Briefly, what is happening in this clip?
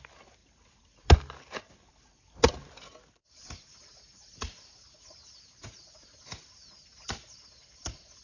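Chopping: a blade striking wood over and over. The first few strokes are slow and heavy.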